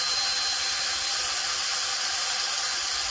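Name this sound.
power tool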